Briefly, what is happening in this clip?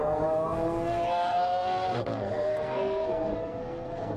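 Car engine accelerating.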